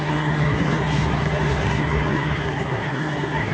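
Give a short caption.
Semi tractor engine idling while the hydraulic system of a Cottrell 5309 car-hauler trailer works its decks.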